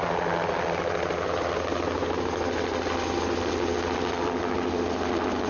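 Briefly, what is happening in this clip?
Single-turbine Bell 206L LongRanger helicopter lifting off and climbing away, its turbine whining over a fast, steady rotor chop.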